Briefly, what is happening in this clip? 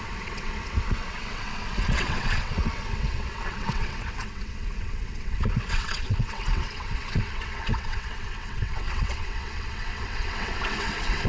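Muffled rush and gurgle of seawater around a camera held in the water, with a constant low rumble and many small knocks and crackles.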